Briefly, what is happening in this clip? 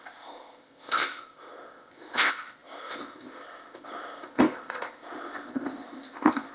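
Irregular clicks and knocks of hard plastic parts being handled and fitted on an electric pressure washer during assembly, over a faint steady low hum.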